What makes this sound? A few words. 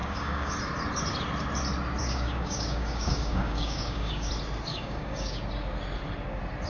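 bird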